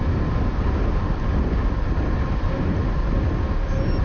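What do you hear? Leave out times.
Wind rushing over the camera's microphone as a mountain bike goes fast downhill.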